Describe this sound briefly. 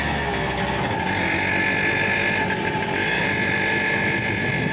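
Auto rickshaw's small engine running as it drives along a road, steady throughout.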